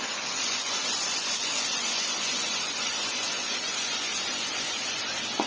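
Milk poured onto grated carrots frying in hot ghee in a kadhai, setting off a loud, steady sizzling hiss that starts suddenly as the milk hits the pan.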